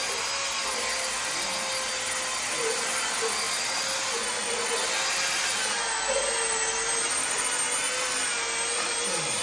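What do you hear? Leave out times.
Electric polishing machine running steadily, buffing beeswax on a faux-marble wall finish; its motor whine wavers slightly in pitch over a continuous hiss.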